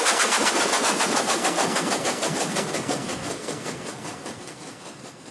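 Sound-design transition effect: a fast train of hissing, rattling pulses, several a second, fading steadily away.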